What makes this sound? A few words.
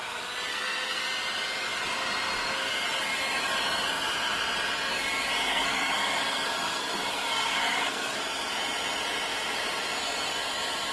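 heat gun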